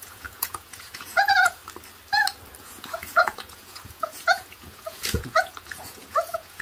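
Puppies making a string of short, high whimpering squeaks, around a dozen, while they tear at raw meat, with faint chewing clicks and a low thump about halfway through.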